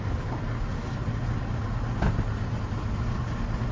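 A boat's engine idling with a steady low hum. A single short knock sounds about two seconds in.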